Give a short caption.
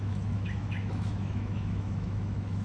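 A sulcata tortoise biting and tearing lettuce leaves, heard as scattered faint crisp clicks, over a steady low hum.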